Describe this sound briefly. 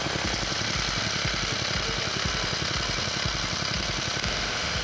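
An engine running steadily with a fast low throbbing.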